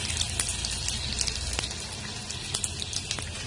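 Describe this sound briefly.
Golgappa puri deep-frying in hot oil.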